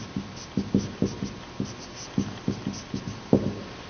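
Felt-tip marker writing on a whiteboard: a quick, irregular run of short taps and strokes of the tip.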